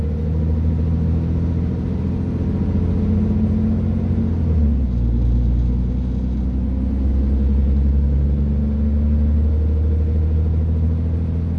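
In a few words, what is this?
bus engine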